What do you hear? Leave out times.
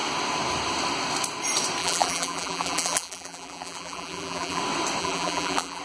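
Plastic snack packet crinkling in a small child's hands.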